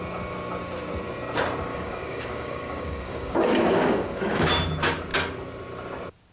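A lump of soot and animal-glue (nikawa) mixture for sumi ink being worked by hand on a plastic sheet: a knock, then a rustle and a few sharp crackles of the plastic, over a steady hum. The sound cuts off suddenly about six seconds in.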